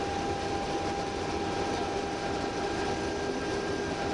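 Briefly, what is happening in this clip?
Cab of an LDH1250 diesel-hydraulic locomotive under way.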